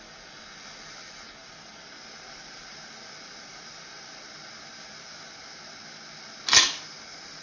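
Gas torch flame hissing steadily as it heats a brass cartridge case in an annealing machine, with one sharp click about six and a half seconds in.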